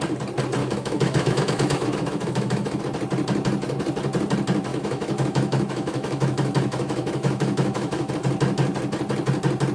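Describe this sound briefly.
CNY E900 computerized embroidery machine stitching a design: a fast, steady clatter of needle strokes over the constant hum of its motor.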